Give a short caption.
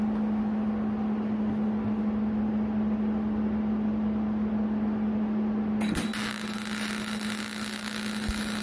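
Aluminum MIG welding with a Miller Spoolmate 100 spool gun on a Millermatic 211, with the shielding gas now fully turned on.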